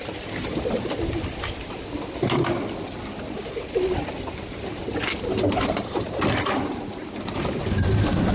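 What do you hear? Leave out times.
Birmingham Roller pigeons cooing in a loft, with a few sharp clatters and knocks in between.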